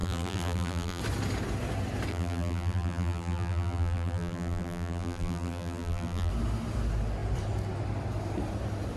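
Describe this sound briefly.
A motor or engine running steadily with a low hum.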